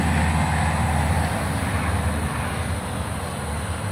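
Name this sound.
engine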